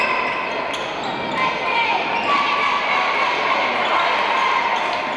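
A basketball being dribbled on a hardwood gym floor during live play, with voices in the background.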